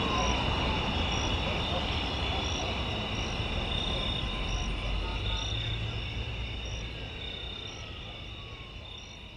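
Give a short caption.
Night chorus of crickets.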